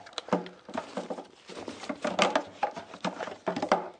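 Plastic clicks, knocks and rustling of a coiled extension cable and its blue camping plug being handled and packed into a plastic crate.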